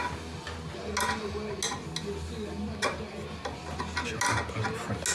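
Adjustable spanner clicking against the metal pipe fittings on a Yong Heng high-pressure compressor head as a fitting is worked: a run of irregular sharp metallic clicks, the loudest a little past halfway.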